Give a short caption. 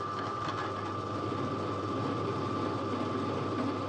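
Drill press running steadily with a constant high whine while drill bits cut into 5 mm steel plate.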